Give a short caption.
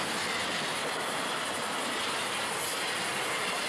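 Freight cars of a long train rolling past on the rails, a loud, even clatter of steel wheels.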